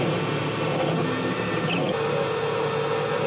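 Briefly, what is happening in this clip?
Intelitek Prolight CNC lathe running, its spindle turning and a grooving tool cutting a pull stud, with a steady mechanical whine.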